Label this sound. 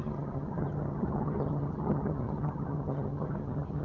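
thunder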